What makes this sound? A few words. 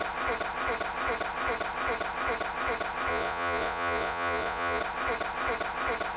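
car engine cranking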